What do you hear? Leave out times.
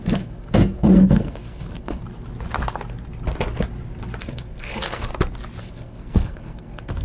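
Desk-top handling noise: scattered knocks and thuds as things are moved about and set down on the mat, with stretches of crinkling plastic wrap from a shrink-wrapped card box.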